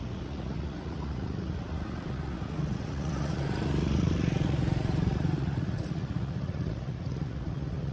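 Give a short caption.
Street traffic: a steady low rumble.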